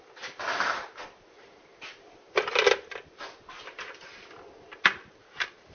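Short metallic clinks and rattles: a small jangle about half a second in, a louder jangle about two and a half seconds in, and two sharp clicks near the end.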